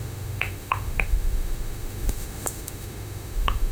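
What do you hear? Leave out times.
Close-miked ASMR mouth sounds: wet lip smacks, pops and clicks at irregular intervals, sometimes two or three in quick succession, over a faint low hum.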